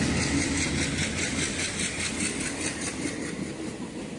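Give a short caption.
Indian Railways Intercity express train passing at high speed.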